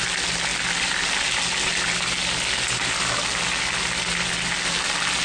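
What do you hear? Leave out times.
Battered chicken drumsticks deep-frying in hot oil.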